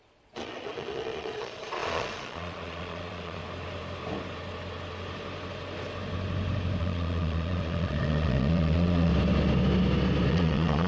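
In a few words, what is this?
engine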